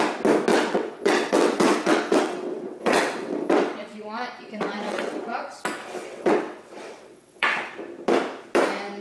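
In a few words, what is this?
hockey stick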